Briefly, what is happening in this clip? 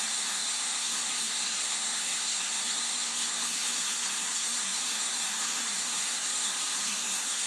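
Electric air pump running steadily, blowing air into an inflatable: an even rush of air with a faint high whine from the motor.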